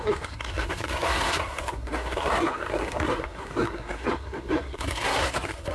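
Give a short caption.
Close-up crunching of packed, powdery ice, bitten off a handheld clump and chewed: a quick, uneven run of crunches.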